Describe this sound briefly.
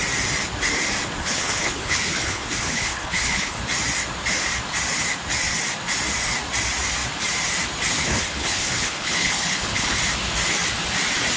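Aerosol spray paint can hissing steadily as white paint is sprayed onto a lawn tractor hood.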